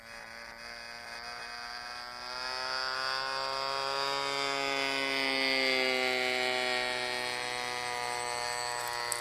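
A Hangar 9 DHC-2 Beaver RC plane's 33cc two-stroke engine flying past, a buzzing note that grows louder toward the middle and drops in pitch as it passes, over a steady low hum. A few sharp clicks near the end.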